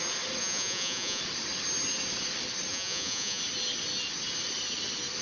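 Angle grinder running under load as its disc grinds into a steel bolt: a steady high whine over an even hiss.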